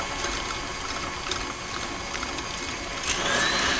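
KitchenAid stand mixer with its wire whisk in a glass bowl of egg yolks and sugar. After some faint handling clicks, its motor starts about three-quarters of the way in, and its whine rises in pitch as it speeds up toward high speed.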